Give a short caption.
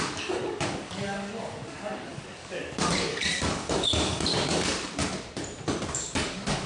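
Boxing gloves smacking against focus mitts: many sharp punches in quick, irregular flurries, several pairs hitting at once, with voices over them.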